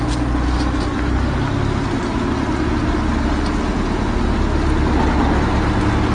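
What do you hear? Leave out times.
A small cabin cruiser's engine running slowly, a steady low hum that grows a little louder as the boat comes closer.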